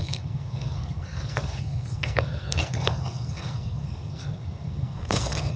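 A few sharp clicks and knocks of handling, with one loud knock near the end, over a low steady hum.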